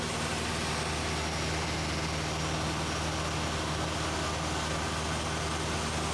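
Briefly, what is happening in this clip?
Cessna 172's piston engine and propeller running at a steady cruise power, a constant even drone heard from inside the cabin in flight.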